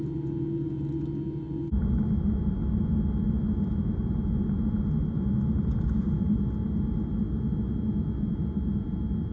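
Airliner cabin sound, first a steady low hum while the aircraft sits on the ground being de-iced. About two seconds in it cuts abruptly to the louder, steady rumble of the jet engines at takeoff power as the plane rolls and lifts off.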